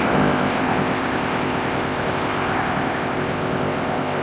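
Jet engine noise from a Boeing 737-800's CFM56-7B engines as the airliner flies away on final approach after passing low overhead: a steady rumbling rush.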